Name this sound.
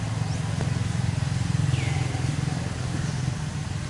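vehicle engine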